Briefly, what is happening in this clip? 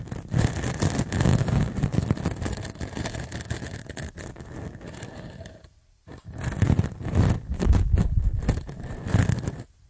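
Short beard stubble rubbed directly against a Tascam recorder's microphone capsule: close, rough scratching and rasping in quick back-and-forth strokes.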